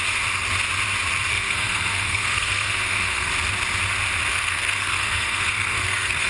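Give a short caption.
Kawasaki ZX-6R inline-four sport bike cruising steadily at freeway speed, its engine note mostly under a steady rush of wind noise on the microphone.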